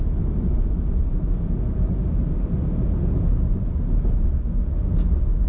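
Steady low rumble of road and engine noise heard from inside a moving car's cabin.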